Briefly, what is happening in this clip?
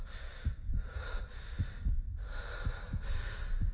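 Film soundtrack.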